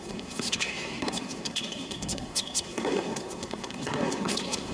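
Tennis rally on a hard court: sharp racket-on-ball strikes about a second apart, with short high shoe squeaks between them as the players move.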